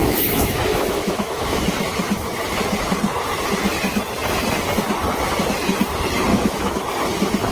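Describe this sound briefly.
Electric-hauled passenger train passing close by at speed.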